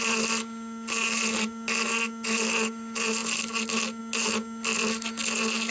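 Battery-powered electric calculus remover buzzing steadily, its vibrating steel tip scraping loose sandy matrix off a fossil scallop shell in irregular gritty bursts. The buzz cuts off near the end.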